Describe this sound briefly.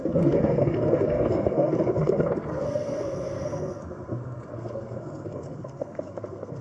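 Scuba regulator exhalation heard underwater.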